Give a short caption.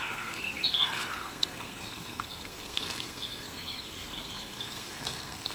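Several wild songbirds singing and chirping together, a busy mix of high trills and twitters.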